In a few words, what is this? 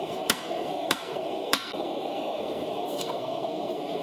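hammer on anvil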